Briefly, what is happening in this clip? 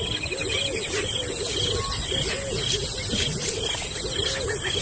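Natural bush ambience.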